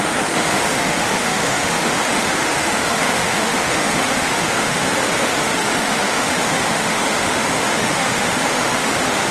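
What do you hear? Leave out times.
Steady, even hiss of noise that starts abruptly out of silence and holds unchanged, with no distinct events in it.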